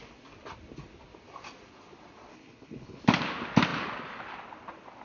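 Two shotgun shots about half a second apart, each with a ringing echo, about three seconds in. This is a trap shooter firing both barrels at one clay target. A few faint pops come before them.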